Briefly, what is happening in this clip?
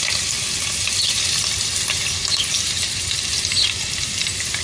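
Hot olive oil in a clay pot sizzling as mustard seeds, curry leaves and chopped ginger fry in it for a tadka.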